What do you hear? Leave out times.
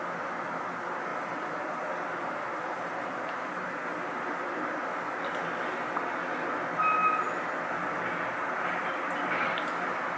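Steady mechanical background hum, like an air conditioner or fan running. It holds one even level.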